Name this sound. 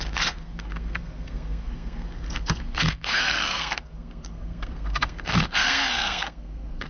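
power drill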